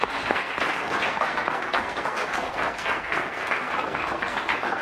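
A crowd of guests applauding: many hands clapping together in a dense, even patter.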